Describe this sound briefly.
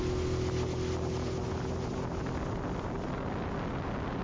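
Honda 30 hp four-stroke outboard motor running steadily as the boat moves along, with a steady rush of water and wind on the microphone.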